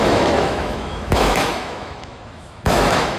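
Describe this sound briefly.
Fireworks going off.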